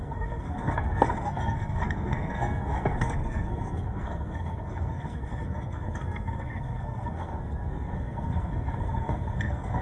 Fence, Yeatman, Missouri, USA - Chain Link Fence
Contact mic attached to a chain link fence on concrete platform from abandoned gravel dredging operation overlooking Meramec River. Wind is blowing through the fence and branches of trees and other plants growing through the fence.
Missouri, United States of America, 31 October